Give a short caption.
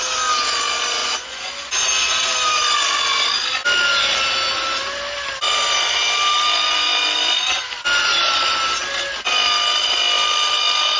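Corded circular saw cutting plywood and boards in a string of short cuts, each starting and stopping suddenly. Its high motor whine dips slightly in pitch as the blade bites into the wood.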